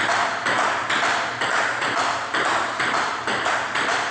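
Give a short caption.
Table tennis rally.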